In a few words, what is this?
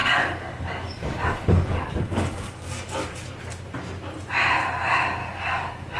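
breathing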